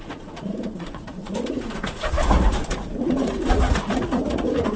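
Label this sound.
pigeon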